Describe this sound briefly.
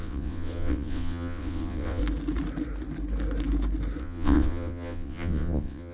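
Wind buffeting the microphone during a mountain-bike ride: a steady low rumble with scattered clicks and rattles.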